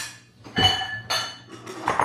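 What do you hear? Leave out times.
Ceramic bowls clinking and clattering as they are handled and set down on a stone countertop: a run of sharp knocks, some leaving a short ring.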